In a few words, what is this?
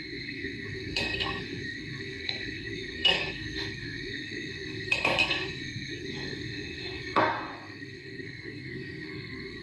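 pan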